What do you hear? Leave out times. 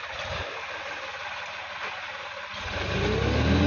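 Sonalika DI-50 RX diesel tractor engine revving hard under load as the tractor climbs out of a flooded field with its front wheels lifting.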